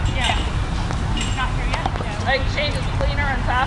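People talking quietly in the background, with the soft hoofbeats of a horse moving on sand arena footing and a steady low rumble underneath.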